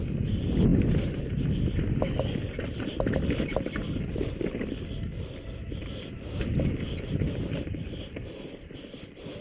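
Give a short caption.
Wind rumbling and buffeting the microphone as a bike rides fast over rough ground, with irregular clattering knocks and rattles from the bike.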